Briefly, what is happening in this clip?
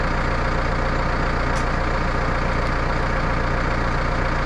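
An engine running steadily at idle.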